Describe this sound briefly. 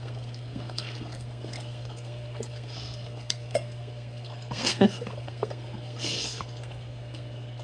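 Two German Shepherds licking sticky peanut butter out of a small plastic cup: scattered wet licks and smacks against a steady low hum.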